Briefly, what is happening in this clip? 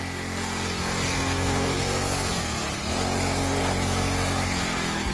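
Mini bike's small gasoline engine running under throttle.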